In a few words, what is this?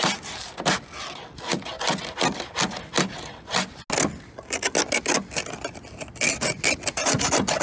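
ice scraper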